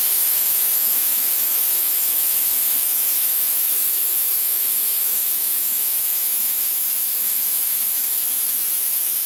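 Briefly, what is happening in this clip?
Sino Star SS JNX 2400 steam washer's spray gun blasting a jet of steam.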